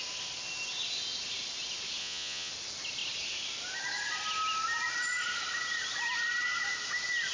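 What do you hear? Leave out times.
Dawn chorus of many wild songbirds calling and singing over one another.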